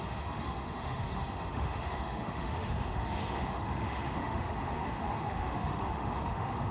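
Freight train wagons rolling over the rails as the end of the train moves away, a steady rumble.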